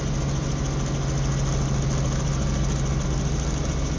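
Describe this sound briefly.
Helicopter in flight heard from inside the cabin: the engine and rotors make a loud, steady, unchanging drone with a strong low hum.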